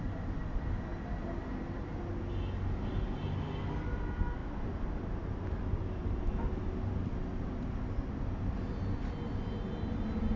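Steady low background rumble with a few faint clicks scattered through it.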